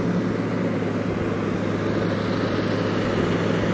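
Steiger Cougar tractor's Scania V8 diesel engine working under load with a cultivator, a steady drone growing slowly louder as the tractor approaches.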